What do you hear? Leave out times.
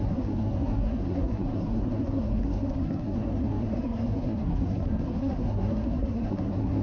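A loud, steady, low mechanical drone with a constant hum that does not change.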